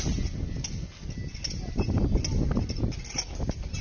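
Hand-worked sluice mechanism of a canal lock gate being operated, giving a few sharp metallic clicks over a steady low rumble, as the opening that fed water into the lock chamber is closed.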